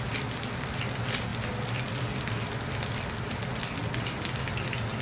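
Food sizzling and crackling on a hot teppanyaki griddle, a steady hiss full of small pops, over a steady low hum.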